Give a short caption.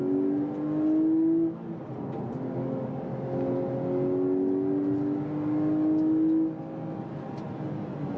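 Porsche 911 GT3 RS 4.0's 4.0-litre naturally aspirated flat-six, heard from inside the cabin, being driven hard. The engine note climbs in pitch under acceleration and drops back sharply several times at gear changes, with a lower, wavering stretch where the driver eases off for corners.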